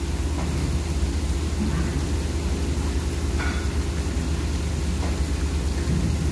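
Steady low hum and hiss of barn background noise with a few faint knocks; near the end a dairy cow starts a low moo.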